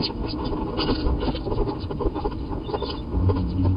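Rapid, irregular scratching and clicking of twigs and a wren's feet on the wooden floor of a nest box as the bird brings in and places nesting material.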